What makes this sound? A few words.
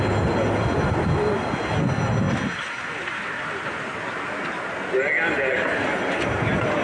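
crowd chatter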